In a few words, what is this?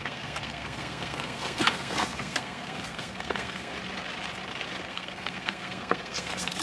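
background noise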